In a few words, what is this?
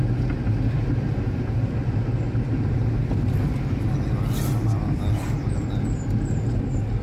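vehicle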